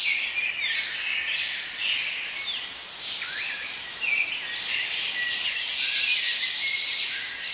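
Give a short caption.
Woodland birdsong chorus: many small birds chirping and singing over one another.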